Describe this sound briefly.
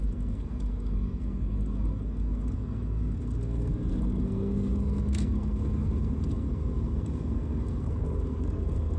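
Mazda Roadster (MX-5) driving, heard inside the cabin: a steady low engine and road rumble.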